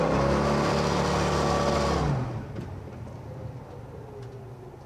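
Car engine held at high revs during a smoky burnout, with a hiss from the spinning rear tyres, heard from inside the cabin. A little over two seconds in the revs drop off sharply and the engine falls back to a quieter run.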